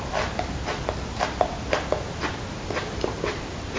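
A person chewing pieces of a super-hot chili pepper with the mouth closed: faint, irregular mouth clicks, about three or four a second.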